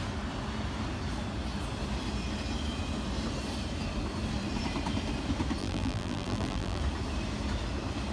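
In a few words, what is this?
freight train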